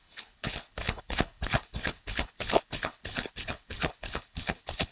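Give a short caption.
A tarot deck being shuffled by hand.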